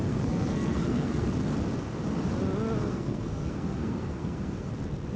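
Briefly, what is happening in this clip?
A 300 cc sport motorcycle's engine held near full throttle at road speed, with wind rushing past, heard from on the bike.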